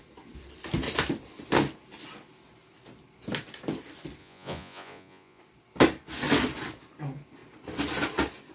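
Folding knife slitting packing tape on a cardboard box, then the flaps being pulled open: a run of short scrapes and rips of tape and cardboard, the loudest about six seconds in.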